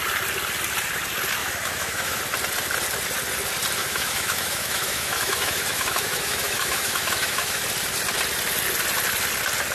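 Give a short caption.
Water spraying through a Gold Fox trommel as gravel and stones wash through it, with many small rattling clicks of rock in the steady hiss of the spray.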